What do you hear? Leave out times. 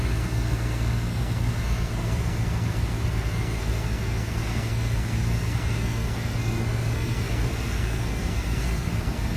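Cessna 172R Skyhawk's four-cylinder Lycoming IO-360 engine and propeller droning in the cabin on final approach, over steady wind and airframe noise.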